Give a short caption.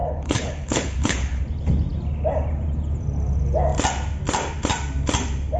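Crosman M4A1 R1 CO2 blowback 4.5 mm BB rifle firing.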